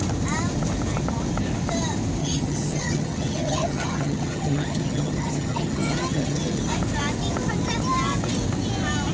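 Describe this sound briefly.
Passenger jet cabin noise on final approach and landing.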